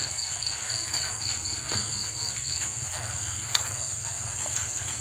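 Crickets chirping: a steady high trill with a second, pulsed chirp repeating about five times a second, over a low steady hum.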